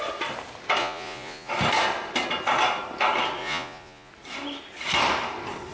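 Metal carport frame tubing clanking and rattling as a roof bow is raised upright, with several sharp metal knocks, the loudest about four and a half seconds in.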